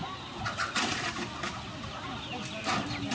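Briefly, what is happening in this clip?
Chickens clucking, with a few sharp scrapes and knocks of shovels working soil into a metal wheelbarrow.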